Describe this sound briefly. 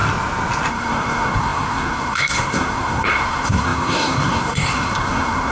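Knife and fork clinking and scraping on a plate while cutting into a fishcake.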